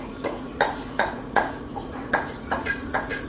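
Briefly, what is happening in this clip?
Metal spoon scraping and tapping against a stainless steel mixing bowl to clear the last of the batter into the pan.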